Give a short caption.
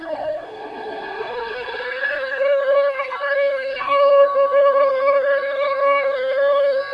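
Civil defence siren wailing in two long cycles.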